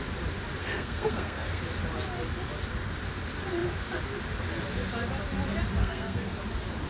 The whole metro trip from Raspail to Trocadéro, Paris. Note the terrible singer around 920. Binaural recording.